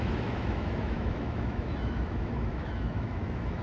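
Surf and wind noise with a low, steady engine hum underneath.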